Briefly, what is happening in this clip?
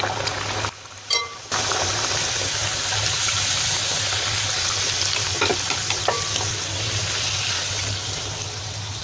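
Hot oil sizzling steadily as spinach puris deep-fry in a kadhai.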